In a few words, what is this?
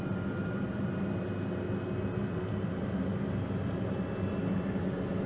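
turboprop engine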